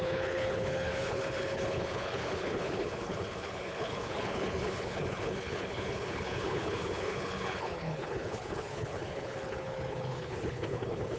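Speedboat engine running at a steady cruising speed, with water rushing along the hull.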